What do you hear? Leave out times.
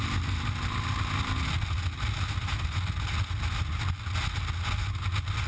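Cruiser motorcycle engine running steadily while riding, heard over a constant rush of wind on the mic.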